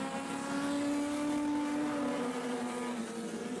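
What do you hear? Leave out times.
A pack of four-cylinder dirt-track stock cars racing at speed. Several engines run at once, their pitches gliding up and down as the cars sweep past a few times.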